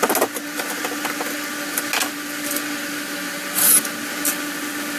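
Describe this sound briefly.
Clicks and rattles from a strip of perforated metal strapping being handled and held against a plywood board.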